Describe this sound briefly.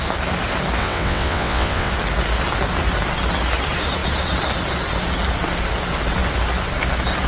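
Heavy rain falling steadily, a continuous even hiss of the downpour with a low rumble beneath it.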